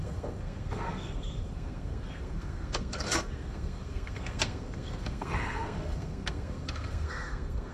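Crows cawing a few times over a steady low background rumble, with a few sharp clicks about three seconds in.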